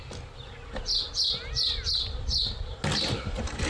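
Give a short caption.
Small birds chirping over and over in short high notes, with lower arched calls among them.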